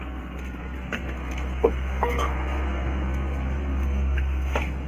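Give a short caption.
People eating by hand from steel plates: rice and meat being handled and chewed, with a few sharp clicks of dishes and glasses.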